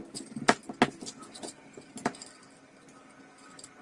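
Light handling noise of a plastic timer housing and its wiring: a few short, sharp clicks and taps in the first half.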